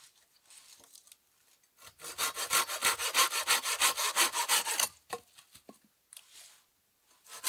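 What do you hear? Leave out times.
Hand saw cutting through a wooden pole in three bouts of quick back-and-forth strokes.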